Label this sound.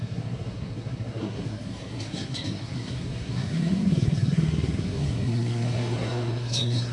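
vehicle engine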